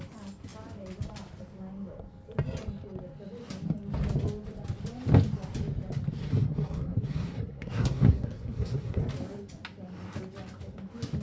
feeding the dogs while listening yet another pledge for your money from
evolutionary radio KPFA from Berkeley